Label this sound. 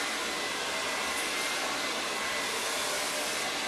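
hair dryer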